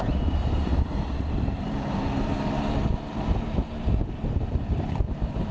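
Triumph three-cylinder motorcycle engine running steadily while riding along at road speed, over a low wind rumble.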